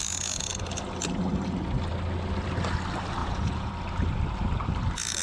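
Yamaha 115 outboard motor running in gear at trolling speed, a steady low hum over water rushing at the stern. A high-pitched whirring buzz sounds for about a second at the start and again near the end.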